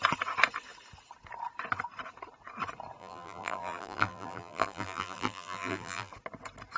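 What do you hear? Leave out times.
Underwater sound of a scuba diver breathing through a regulator.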